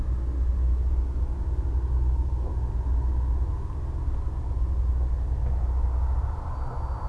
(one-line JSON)
{"title": "Chapel Fields, Helperthorpe, Malton, UK - distant firework display ...", "date": "2020-11-05 19:45:00", "description": "distant firework display ... with slightly closer tawny owl calling ... xlr SASS on tripod to Zoom F6 ... all sorts of background noise ...", "latitude": "54.12", "longitude": "-0.54", "altitude": "77", "timezone": "Europe/London"}